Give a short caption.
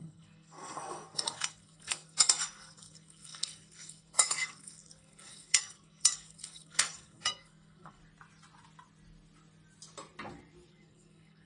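A spoon stirring sauced ditalini pasta in a glass bowl, clinking and scraping against the glass in irregular clusters of sharp clicks.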